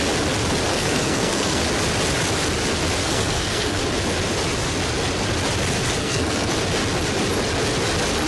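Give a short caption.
Loaded coal hopper cars of a freight train rolling past close by: the loud, steady noise of steel wheels running on the rails.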